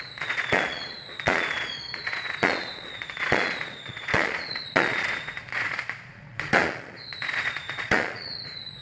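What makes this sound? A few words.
fireworks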